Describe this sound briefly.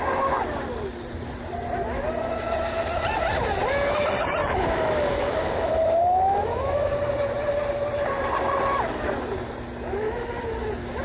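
Pro Boat UL-19 RC hydroplane running flat out on the Octura 642 propeller.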